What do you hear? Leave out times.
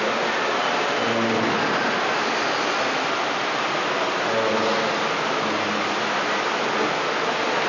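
Steady hiss of background noise.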